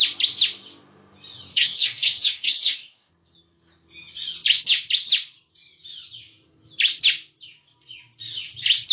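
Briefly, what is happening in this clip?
Bar-winged prinia (ciblek) singing in its cage.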